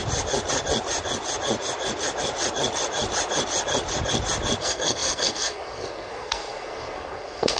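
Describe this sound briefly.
Hand saw cutting through a thin wooden pole with steady back-and-forth strokes.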